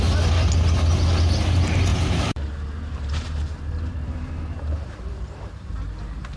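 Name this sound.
truck engine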